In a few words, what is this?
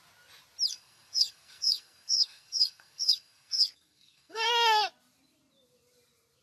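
chick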